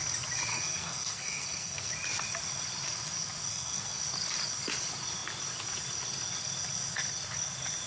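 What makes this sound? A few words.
insects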